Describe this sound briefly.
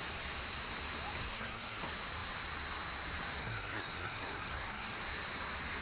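Chorus of night insects in tropical forest: a steady high-pitched trilling and buzzing from many insects at once, some of it pulsing quickly.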